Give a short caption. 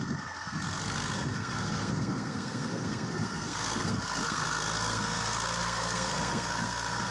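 TAFE 5900 DI tractor's diesel engine running steadily while working a rotary tiller through dry soil.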